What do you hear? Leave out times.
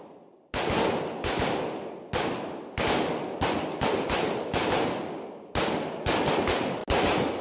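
Rifle fire from several shooters on a firing range.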